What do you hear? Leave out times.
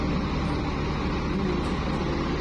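Diesel engine of a large coach bus idling close by, a steady low rumble.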